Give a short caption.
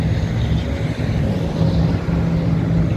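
A motor vehicle engine idling steadily with a low, even rumble.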